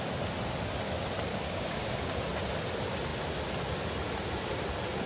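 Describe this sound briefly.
Steady rush of a jungle river tumbling over boulders.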